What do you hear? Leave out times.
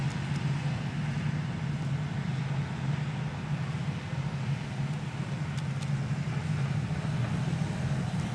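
Hitachi EX200 excavator's diesel engine running with a steady low drone while the arm lifts the bucket out of the river and swings it toward the bank.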